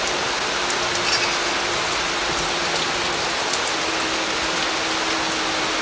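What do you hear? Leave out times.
Heavy rain falling steadily and pattering on the balcony, with scattered drop ticks and a faint steady hum underneath.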